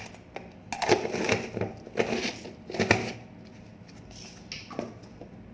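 Crinkling and rustling of a plastic packet being handled, in about five short irregular bursts, the busiest in the middle.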